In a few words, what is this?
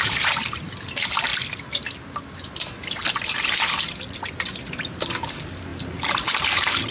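water splashing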